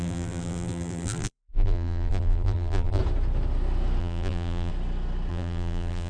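Vehicle engine running, heard from inside the cab as a steady low rumble. It cuts off abruptly about one and a half seconds in, then a steadier, lower engine hum from inside a vehicle cab runs on, with a few faint clicks.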